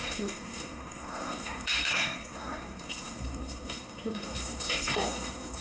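Green vegetables sizzling in a wok as they are stir-fried, with chopsticks clicking against the pan about two seconds in and again near five seconds.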